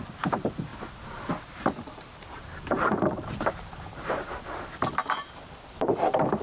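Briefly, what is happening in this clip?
Rough-sawn pine boards being slid and knocked against one another as they are shifted on a stack.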